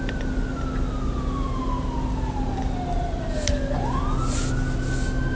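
An emergency-vehicle siren wailing faintly, its pitch falling slowly and then rising again about three and a half seconds in. A steady low hum runs underneath.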